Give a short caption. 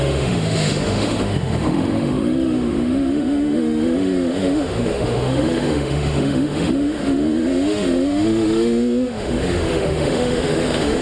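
Dirt bike engine heard close up while riding a rough trail. Its pitch rises and falls again and again as the throttle is opened and closed through the bumps and turns.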